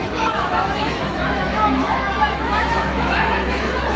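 Several people talking over one another in a busy room, over a steady low hum.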